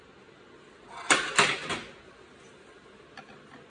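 A quick run of three sharp clacks of hard kitchenware knocking against a plate or counter about a second in, then a couple of faint ticks near the end.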